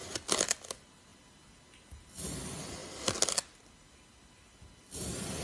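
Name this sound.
kinetic sand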